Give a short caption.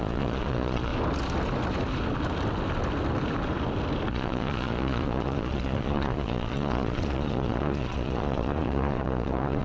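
Steady wind noise buffeting a handlebar-mounted action camera's microphone as an electric mountain bike is ridden, with tyre rumble and small rattles of the bike over a rough track.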